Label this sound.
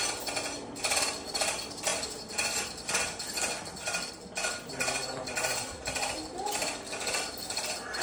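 chain hoist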